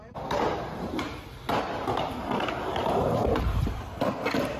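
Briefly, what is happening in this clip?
Skateboard wheels rolling on concrete, with many sharp clacks of the board popping, landing and hitting the ground.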